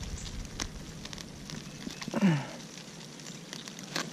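A mass of live crawfish pouring out of a cut mesh sack onto grass: a dense crackle of shells and claws clicking together. A short low grunt breaks in about two and a half seconds in.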